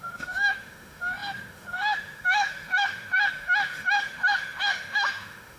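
Turkey call sounding a series of hen yelps: about a dozen two-toned notes that break from high to low, coming faster and louder toward the middle. The calling is meant to get a gobbler to answer.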